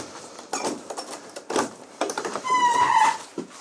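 A key clicking and turning in the lock of a front entrance door, a few sharp clicks as it is unlocked, then a short high squeak about three seconds in as the door swings open.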